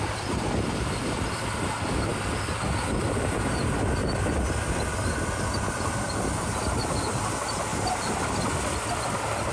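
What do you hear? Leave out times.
Crawler bulldozer's diesel engine running steadily under load with a low hum, as the machine pushes loose crushed gravel with its blade.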